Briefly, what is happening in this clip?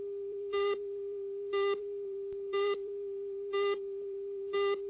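Videotape countdown leader.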